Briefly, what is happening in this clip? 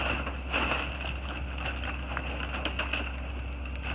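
CASE tracked excavator demolishing a house.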